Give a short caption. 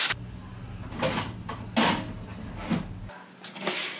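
A power tool working wood.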